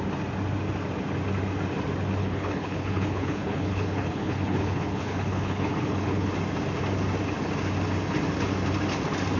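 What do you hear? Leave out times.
Kubota DC60 combine harvester running steadily, a low engine hum with an even pulse. It grows louder as the machine comes closer through the rice field.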